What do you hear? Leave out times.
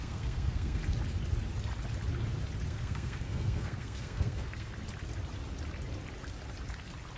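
Steady rain with low rolling thunder.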